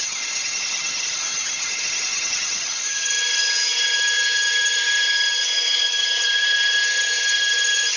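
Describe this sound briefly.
CNC router spindle running with a high steady whine as its small end mill cuts shallow circular pockets into MDF, over the hiss of a shop vacuum hose held at the bit. The pitch and level of the whine jump abruptly several times.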